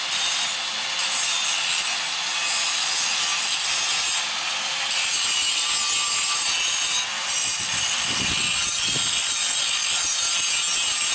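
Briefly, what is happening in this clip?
Electric angle grinder cutting through the rusted sheet steel of a rotted-out Craftsman riding-mower deck.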